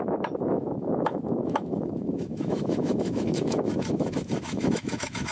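A cleaver sawing and scraping at a pangasius catfish's tail fin against a wooden chopping block, a fast rasping back-and-forth that turns sharper and scratchier about halfway through.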